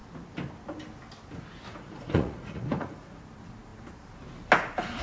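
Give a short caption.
Handling noises against a sideboard cabinet as someone sprawled across it reaches down behind it.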